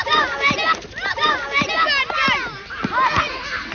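A group of children shouting and calling out to each other, many high voices overlapping, as they run about playing a ball game.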